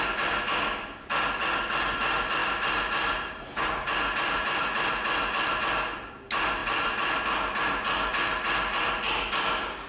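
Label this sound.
hammer on metal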